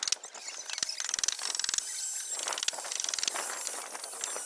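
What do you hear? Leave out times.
Busy clicking and knocking from work on wooden formwork boards.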